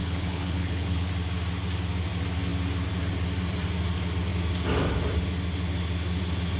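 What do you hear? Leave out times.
Dodge Ram 1500 pickup's engine running at a steady idle as the truck creeps forward.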